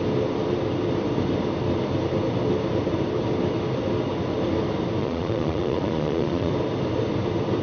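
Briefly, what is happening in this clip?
Hotpoint Ultima S-Line tumble dryer running: the drum turning and the motor and fan whirring in a steady hum.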